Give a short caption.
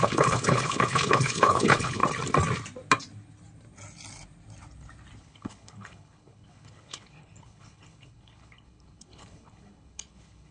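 Wooden masher pounding boiled amaranth leaves and red chillies in an aluminium pot: a fast, loud run of strokes against the pot.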